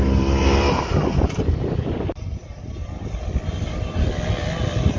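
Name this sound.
UTV engine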